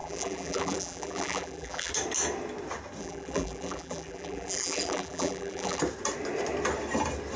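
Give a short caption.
Light metal clinks, taps and scrapes as a steel vice jaw plate is fitted to a machine vice and its screws are turned in with a hex key.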